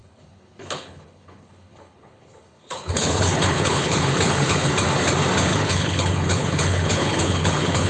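Bajaj Chetak two-stroke scooter engine catching about three seconds in and then running steadily at idle, after a single thump about a second in.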